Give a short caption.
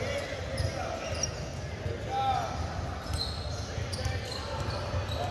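Basketball game on a hardwood court in a large, echoing gym: the ball bouncing, with players' and onlookers' voices throughout.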